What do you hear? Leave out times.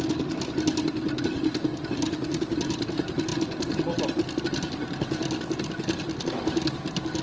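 Electric mixer running steadily, beating cake batter as the flour and baking powder are incorporated, alternating with the liquid.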